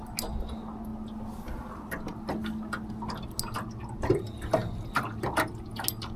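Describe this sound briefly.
Small water splashes and drips with scattered light clicks around a small aluminum jon boat, as a hooked fish is played on a spinning rod, over a faint steady low hum.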